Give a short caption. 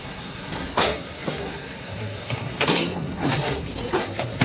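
Mitsubishi Fuso light trucks driving off a ferry's steel ramp: diesel engines running under a steady rumble of traffic.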